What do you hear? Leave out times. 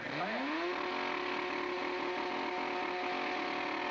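Drag racing motorcycle engine revved hard through a burnout, the rear tyre spinning in smoke.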